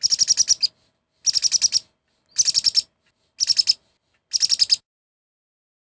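A bird chirping in five quick bursts, each a rapid run of six to eight high chirps, about a second apart.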